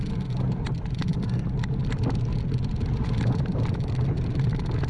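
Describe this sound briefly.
Wind buffeting a camera microphone on a mountain bike riding fast, a steady loud rumble, with frequent clicks and rattles from the bike and tyres running over a dirt trail.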